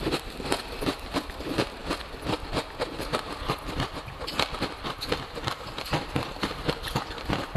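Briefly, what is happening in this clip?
Close-up crunching of crushed coloured ice being chewed, with a metal spoon scooping through the ice in a plastic jug. The crunches come thick and irregular throughout.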